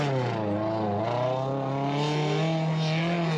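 Car engine revving hard under load on an off-road climb. Its pitch dips twice in the first second and a half, then rises slowly and holds high.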